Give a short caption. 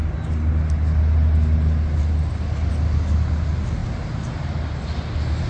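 Wind rumbling on the microphone over a steady wash of ocean surf.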